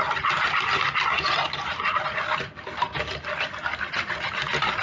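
A whisk beating a thin liquid custard mixture of custard powder, sugar and milk in a small non-stick saucepan. It makes rapid, continuous whisking strokes, with a brief pause a little past halfway.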